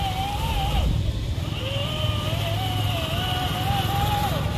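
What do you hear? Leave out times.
Electric motor of a radio-controlled car whining.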